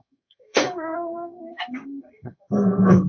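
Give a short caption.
Drawn-out cries of a household animal.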